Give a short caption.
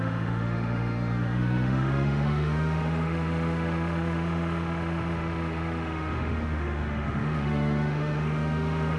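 Triumph Street Triple 765 RS's inline three-cylinder engine, heard from the rider's seat.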